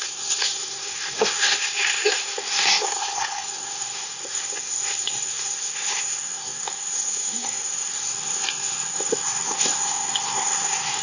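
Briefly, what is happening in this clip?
Tropical forest ambience: a steady, high-pitched drone of insects, with scattered rustles and snaps of leaves and twigs as macaques move through leaf litter and branches.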